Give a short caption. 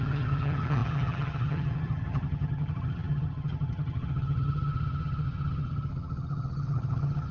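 Motorcycle engine running steadily under way, its note shifting a few times as speed changes.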